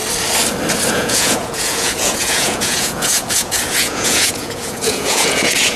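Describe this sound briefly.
A paintbrush scrubbing melted beeswax into the rough, chainsaw-cut end grain of a wooden stump: quick, irregular bristle strokes rasping on the wood.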